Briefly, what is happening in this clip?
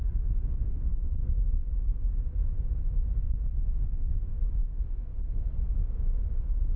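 Qantas Boeing 737-800's twin turbofan engines at take-off power as it lifts off and climbs away.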